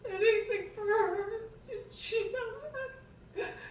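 A woman sobbing, with high-pitched whimpering cries in short broken bursts and a sharp, breathy gasp about two seconds in.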